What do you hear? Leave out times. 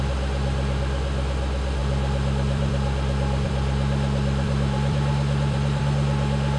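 2008 Shelby GT500's supercharged 5.4-litre V8 idling steadily with a low, even note through a 3-inch Bassani cat-back exhaust.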